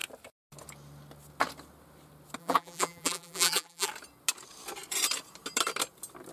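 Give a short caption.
Loose rocks being dug out of a tunnel floor, clinking and knocking against one another and against a small hand hammer in irregular sharp clicks.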